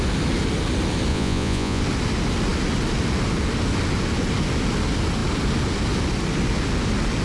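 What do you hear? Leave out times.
Loud, steady rushing of water pouring over a low dam spillway into a river, an even noise that never lets up.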